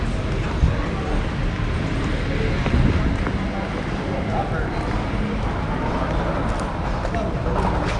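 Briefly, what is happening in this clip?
Outdoor pedestrian-street ambience: a steady background of passers-by's voices.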